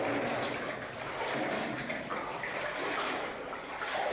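Water sloshing and splashing in an old mine tunnel, coming and going in uneven swells.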